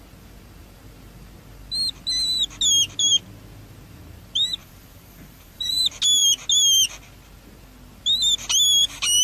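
Newborn hedgehog hoglet peeping: short, high-pitched squeaks in bunches of three or four, with pauses of a second or two between the bunches.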